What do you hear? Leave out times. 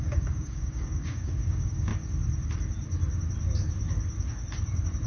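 A steady, high-pitched insect trill, over a low background rumble and a few faint clicks.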